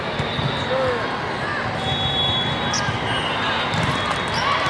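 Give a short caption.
Indoor volleyball play in a large, echoing sports hall: scattered sharp smacks of the ball being hit and short high sneaker squeaks on the court, over steady crowd chatter.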